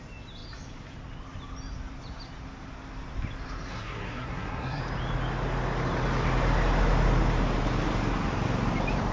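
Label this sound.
birds, vehicle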